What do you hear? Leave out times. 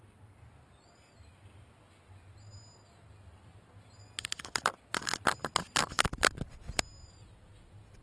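A GoPro camera's housing knocking and clattering as a gull holds it in its beak.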